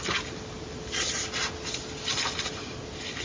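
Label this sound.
book pages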